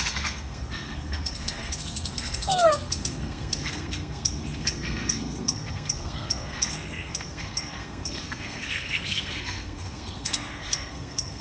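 A cat meowing twice: a short falling meow about two and a half seconds in and a longer meow that rises and falls near the end. Small birds chirp in short, high notes throughout.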